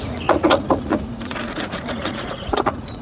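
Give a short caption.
Phillips screwdriver backing out screws from a Vespa LX's plastic glovebox and legshield panels: irregular clicks, ticks and scrapes of the driver and screws, with knocks from the plastic panels.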